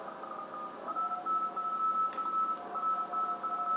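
Morse code (CW) on the 80-metre amateur band, heard through a Yaesu FTdx1200 transceiver. Two stations are keying at once, one at a higher pitch and one at a lower pitch, over band hiss, because the receive filter is set to its wide 2.4 kHz bandwidth.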